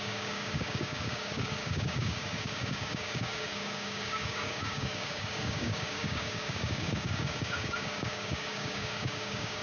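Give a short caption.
Electric standing fan running with a steady whir and faint hum, with irregular soft low thumps throughout.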